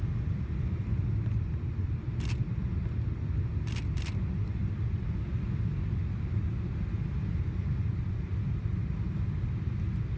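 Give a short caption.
Steady low rumble of engine and airflow noise inside the cabin of a Boeing 777-200ER on final approach with flaps extended.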